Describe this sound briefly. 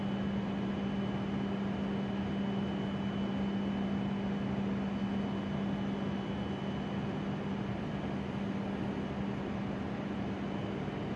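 E7 series Shinkansen standing at the platform, its onboard equipment giving a steady hum with a strong low tone and a faint high whine.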